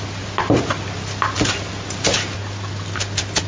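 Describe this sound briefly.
Chef's knife chopping fresh coriander on a plastic cutting board.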